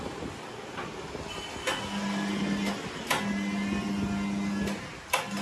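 Tyre-changer machine's turntable motor humming steadily in three short runs, stopping and starting, while a new motorcycle tyre is worked onto the alloy rim. Sharp clacks of metal and rubber come between the runs.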